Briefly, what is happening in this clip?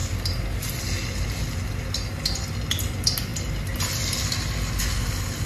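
Marinated, flour-coated chicken pieces deep-frying in hot oil in a karahi: steady sizzling and bubbling, dotted with many small crackles.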